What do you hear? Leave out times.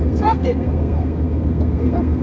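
Heavy truck driving at highway speed, heard from inside the cab: a steady low drone of engine and road noise. A faint voice comes and goes now and then.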